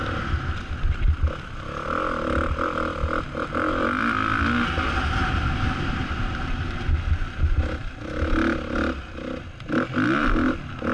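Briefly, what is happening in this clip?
The single-cylinder four-stroke engine of a Beta 430 RR-S dirt bike, ridden hard round a motocross track, revving up and down through the gears.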